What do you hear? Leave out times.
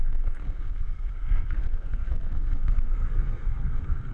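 Mountain bike descending a rough gravel trail: steady wind rumble on the body-mounted action camera's microphone, with the rattle and knocks of tyres and bike frame over loose ground.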